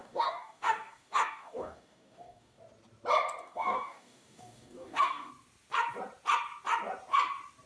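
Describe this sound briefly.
Puppy barking.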